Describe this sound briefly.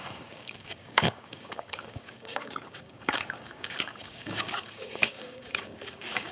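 Close-miked eating: chewing of spaghetti and garlic bread, with sharp clicks of forks against plates.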